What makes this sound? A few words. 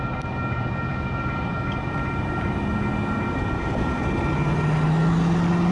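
crossing bell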